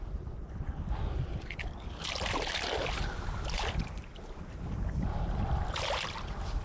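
Shallow seawater splashing in several short bursts as a caught fish is handled at the surface and put on a rope stringer, over a steady low rumble of wind on the microphone.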